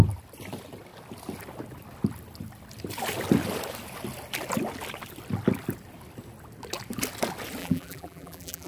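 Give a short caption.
Kayak paddling: paddle blades dipping and splashing in lake water at an uneven stroke rhythm.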